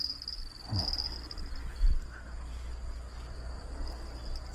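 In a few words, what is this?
insects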